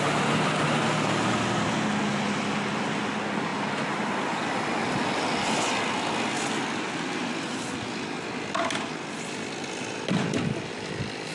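A motor hums steadily in the background, then two sharp knocks come about a second and a half apart near the end. The second knock is the loudest sound.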